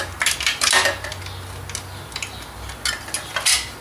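Plastic and sheet-metal parts inside a projector clicking and knocking as they are pushed into place by hand: a quick run of clicks in the first second, a few light ticks, then one sharper click near the end.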